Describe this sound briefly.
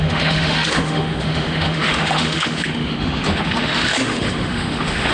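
Kayak paddling: the double-bladed paddle dips and splashes.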